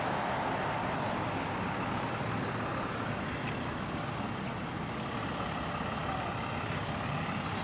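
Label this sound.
traffic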